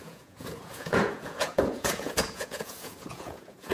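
Cardboard shipping box being handled and shifted on a table: a few sharp knocks and scrapes, the loudest about a second in.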